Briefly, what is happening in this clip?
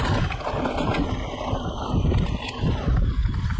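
Mountain bike ridden along a dirt trail: wind rushing over the microphone and tyres rolling over the ground, with irregular knocks and rattles as the bike goes over bumps.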